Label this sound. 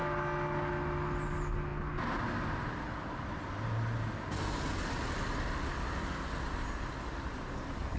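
church bells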